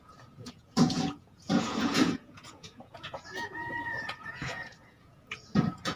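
Domestic chickens calling: loud clucks about a second and a half and one and a half seconds in, then a drawn-out, arching rooster crow about three and a half seconds in.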